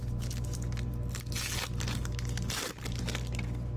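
Foil trading-card pack wrapper being crinkled and torn open by hand, with two louder crackles about halfway through and just before the three-second mark.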